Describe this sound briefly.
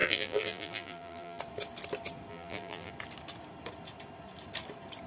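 Raw chicken pieces being put into an aluminium pressure cooker pot.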